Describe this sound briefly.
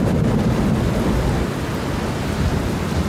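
Storm sounds.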